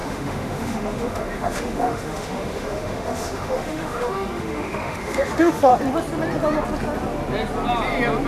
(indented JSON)
{
  "title": "Ganges, France - Market",
  "date": "2016-05-06 11:05:00",
  "description": "The local market in Ganges. This is a very huge market, people come from far to stroll here.",
  "latitude": "43.93",
  "longitude": "3.71",
  "altitude": "164",
  "timezone": "Europe/Paris"
}